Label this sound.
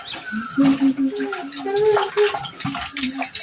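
water pouring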